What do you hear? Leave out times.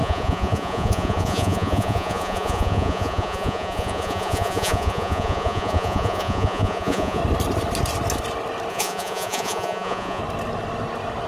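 Oven fan running with a steady hum, with faint crackling from chicken quarters roasting on the rack. Tongs knock and scrape now and then as the pieces are turned.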